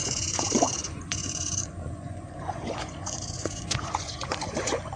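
High-pitched electrical whine of an electrofishing shocker that cuts off about a second in and comes back in short spurts, over soft sloshing and splashing of shallow water as the electrode pole and net are worked.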